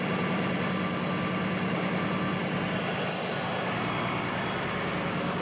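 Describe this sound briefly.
1970 International Harvester 1456 tractor's turbocharged six-cylinder diesel running at a steady low speed.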